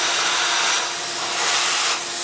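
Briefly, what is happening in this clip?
Vacuum cleaner running, sucking rust flakes and dirt from around a fuel tank's sending-unit opening, with its steady motor whine.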